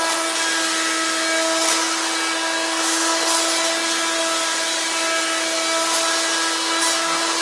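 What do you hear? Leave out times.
Hoover Quik Broom S2141 stick vacuum running, a stupidly loud, steady pitched whine with a stack of overtones and scattered faint ticks over it. The owner puts the noise down to shipping damage: either the motor knocked out of balance or a busted fan.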